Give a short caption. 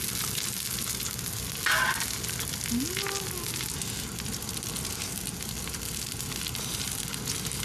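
Beef intestines (gopchang) sizzling and crackling in their rendered fat on a lightweight camping griddle.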